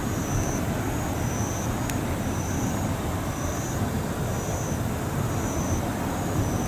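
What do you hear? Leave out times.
Distant Ohmi Railway electric train running, heard as a steady low rumble.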